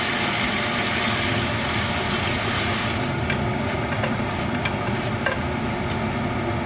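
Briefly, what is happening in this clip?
Orange chicken and its sauce sizzling in a hot frying pan over a steady low hum.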